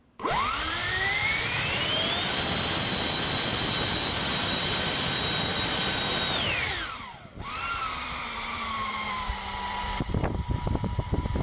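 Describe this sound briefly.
90mm electric ducted fan with a 5-blade rotor, driven by a GoolRC 4082 1900kv brushless inrunner on 8S, spooling up abruptly to a loud rising whine with a rush of air.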